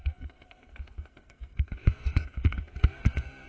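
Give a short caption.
Dirt bike engine running while being ridden, its pitch rising and falling as the throttle opens and closes, under many sharp knocks and heavy low thumps.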